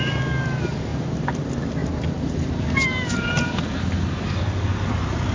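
A cat meowing twice: two calls of about a second each, roughly three seconds apart.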